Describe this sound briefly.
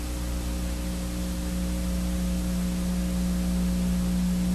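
Loud, steady electrical hum: a low, unchanging buzzing tone with fainter higher overtones.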